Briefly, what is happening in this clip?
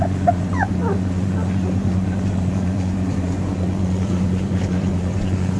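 Puppies whimpering and yipping.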